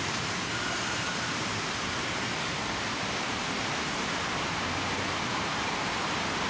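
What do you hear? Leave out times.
Steady city street ambience.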